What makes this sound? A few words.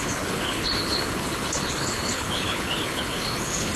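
birds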